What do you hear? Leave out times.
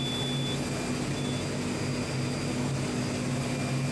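2001 Wohlenberg Quickbinder perfect binding machine running with a steady hum.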